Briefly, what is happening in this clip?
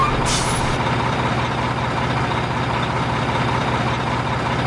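Heavy truck engine sound slowing and falling in pitch.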